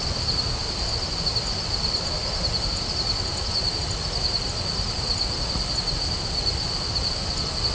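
Crickets or other insects keep up a steady, high, continuous trill, over a faint low rumble of wind on the microphone.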